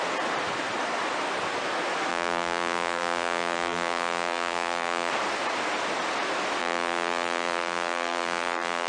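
Heavy downpour falling steadily on a corrugated metal roof, with runoff pouring off the roof edge in streams.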